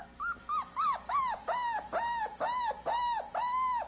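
A fast, regular run of short high-pitched whining cries, each rising and then falling in pitch, about two to three a second, steadying into an even rhythm after the first second. It is the sound played to get a dog's reaction.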